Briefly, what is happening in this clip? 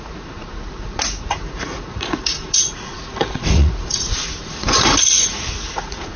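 A cardboard toy box being handled and opened by hand, with scattered clicks and taps and a dull thump.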